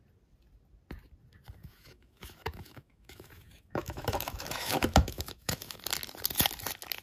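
A few light taps of cards being handled. About three and a half seconds in, a trading-card pack wrapper starts crinkling and tearing as it is opened.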